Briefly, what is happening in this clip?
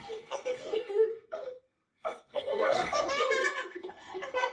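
Hearty human laughter in repeated pulsing bursts.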